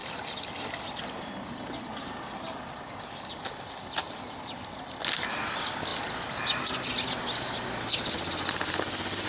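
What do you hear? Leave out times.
Small wild birds chirping and calling over and over, high-pitched, over a steady outdoor background.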